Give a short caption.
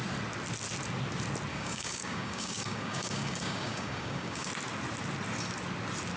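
Close-miked eating.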